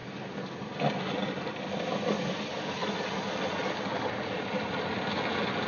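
A car's engine running and its tyres on the road, heard from inside the cabin, slowly getting louder. A single knock about half a second in.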